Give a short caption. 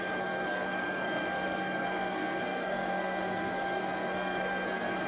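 Handley Page Victor's Rolls-Royce Conway jet engines running, heard inside the cockpit: a steady rush with several high whining tones, the highest climbing slowly in pitch.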